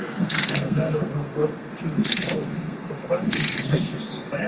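Socket ratchet clicking in four short bursts of rapid clicks, one on each back-swing, as a bolt is tightened against a nut to jack apart a motorcycle engine's crankcase halves.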